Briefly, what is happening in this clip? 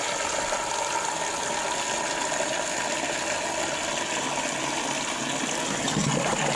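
Tap water pouring steadily into a steel bowl of cut elephant foot yam pieces in a stainless steel sink while hands stir them.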